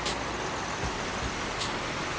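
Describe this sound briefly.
Steady street traffic noise from passing cars.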